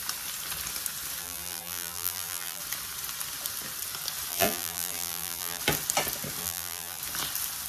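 Food sizzling steadily in a frying pan on a gas hob as cooked rice is added to fried egg and onion and stirred. A sharp knock about halfway through and a short run of clatters a second later as utensils knock against the pan.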